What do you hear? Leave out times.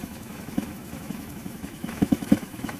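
Umbrella sewing machine running faintly as it stitches cloth on a test run, now picking up the thread after a repair for skipped stitches.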